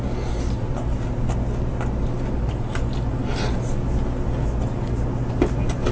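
Chewing crispy fried chicken close to the microphone: scattered small crunches and clicks over a steady low hum.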